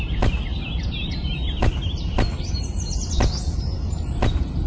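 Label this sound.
beans dropping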